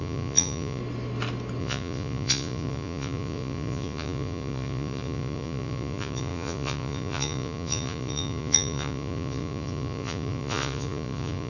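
Wet chewing and slurping of chamoy-dressed spiralized cucumber, with chopsticks clicking against a glass bowl. A run of small ringing clinks comes about seven to eight seconds in, over a steady low hum.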